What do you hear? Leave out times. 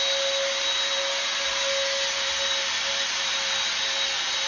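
PowAir Super Sprayer, an electric mist sprayer, running steadily: its motor gives a constant whine over a rushing hiss as it blows product out through its hose.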